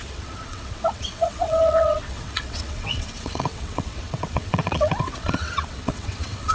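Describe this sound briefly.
Domestic hens clucking softly as they peck at scattered oats, in short held calls.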